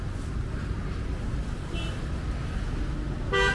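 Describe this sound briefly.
Steady street traffic rumble.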